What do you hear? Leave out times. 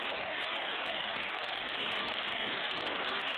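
Many demolition derby cars' engines running and revving at once in a loud, unbroken racket, their pitches wavering up and down.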